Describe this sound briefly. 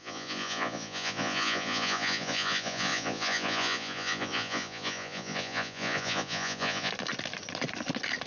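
Short-handled hand digging tool scraping and chopping into stony soil, a dense run of quick clicks and scrapes as dirt and small stones are knocked loose.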